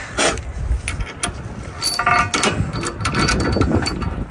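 Hand ratchet wrench clicking in short runs of rapid clicks while bolts are tightened.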